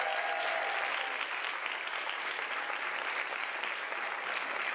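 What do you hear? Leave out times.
Audience and stage group applauding steadily.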